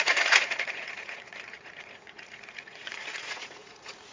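A Jacob's ladder toy made of ribbon-hinged cardboard candy boxes clacking as its blocks flip and cascade. A quick run of rattling clicks fades after a second or two, and a second, shorter run comes about three seconds in.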